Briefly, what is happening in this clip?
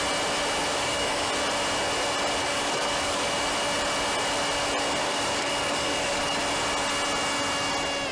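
Electric motor and propeller of a Wing Wing Z-84 flying wing in flight, with rushing wind noise.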